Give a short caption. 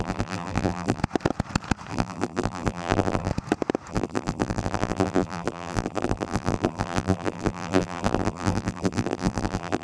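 Fireworks finale.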